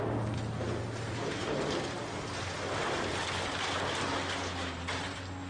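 Caterpillar excavator's diesel engine running steadily under load while its bucket crunches and scrapes through broken reinforced concrete rubble, in several rough surges, the loudest right at the start.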